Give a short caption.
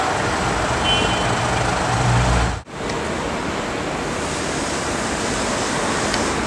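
Street traffic noise.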